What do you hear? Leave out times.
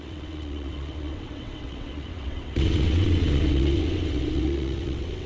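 Supercar engines running at low revs in street traffic, deep and rumbling, their pitch drifting up and down.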